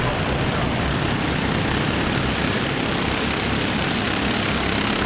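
A pack of Mini Cup race cars running at speed around a short oval track, many engines blending into one loud, steady drone as the field passes.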